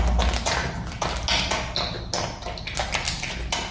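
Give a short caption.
Himalayan marmot chewing and biting pineapple: a dense, irregular run of quick crunching and smacking clicks.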